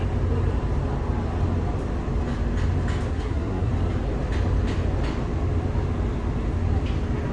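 Ferry's engines running with a steady low rumble and hum, heard from the open deck.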